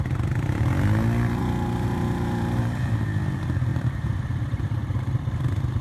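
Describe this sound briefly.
ATV engine running steadily while the quad sits stuck in deep mud and water.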